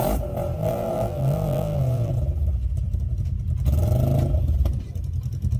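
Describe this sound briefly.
Side-by-side UTV engine revving up and down as it crawls over rocks.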